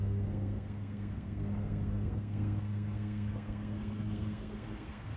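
Mazda Miata's four-cylinder engine running steadily at cruise, a constant low hum, with wind and road noise rushing through the open-top cabin.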